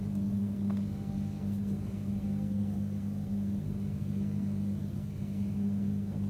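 Steady low electric hum of a kitchen appliance's motor, even and unchanging, with a faint tap about half a second in.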